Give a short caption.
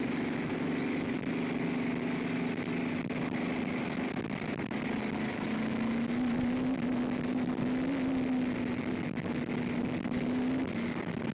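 Sandrail dune buggy's engine running hard at speed, its pitch shifting with the throttle, under a steady rush of wind and tyre noise.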